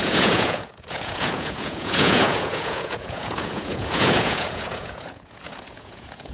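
Tent fabric flapping and rustling as it is shaken out in strong wind, in three loud rushes about two seconds apart, then quieter rustling.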